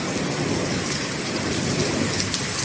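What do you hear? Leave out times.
Heavy thunderstorm rain falling on a street, a steady hiss of drops.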